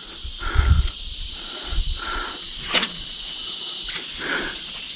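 Steady high-pitched drone of insects in the surrounding bush, with a sharp click about three seconds in.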